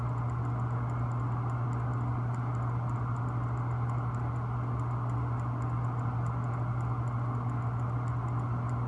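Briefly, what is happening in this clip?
A steady, unchanging low hum, with faint rapid ticking over it.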